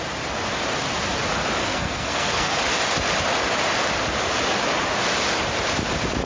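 Wind blowing hard across the microphone over a steady rush of ocean surf.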